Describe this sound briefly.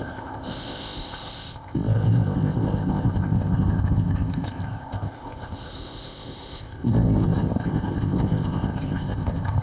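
Scuba diver breathing through a regulator underwater: about five breaths, each a short hiss as air is drawn from the regulator.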